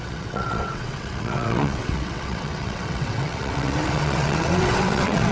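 A Case 580 Super N backhoe's reverse alarm beeps twice at the start, then stops, over the steady running of its diesel engine. From about three and a half seconds in, the engine note rises and grows louder as the machine drives forward.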